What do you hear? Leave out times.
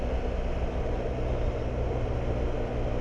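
Motorcycle engine running while riding along, with a steady rush of wind and road noise.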